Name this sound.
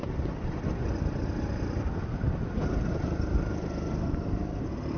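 go-kart engine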